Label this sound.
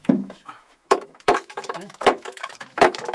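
rock knocking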